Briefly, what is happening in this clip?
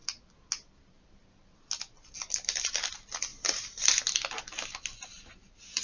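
Quick, irregular light clicking and plastic rustling from hands handling diamond-painting supplies: tiny resin drills and their plastic packaging. A couple of faint clicks come first.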